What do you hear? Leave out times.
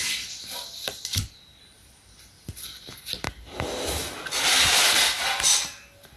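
Pokémon trading cards handled and shuffled through by hand: stiff, glossy card stock sliding and rubbing together.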